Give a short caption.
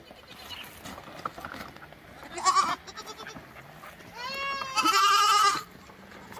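Goat kids bleating repeatedly: about a dozen high, quavering calls at different pitches, some close together.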